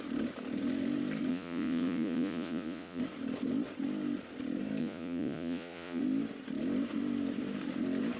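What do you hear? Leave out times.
Beta 300 RR two-stroke single-cylinder enduro motorcycle engine running hard with the throttle constantly opening and closing, with a short drop in engine sound late on.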